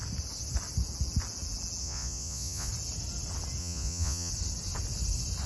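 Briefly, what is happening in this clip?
Crickets chirping in a steady, high, continuous chorus. A few low thumps.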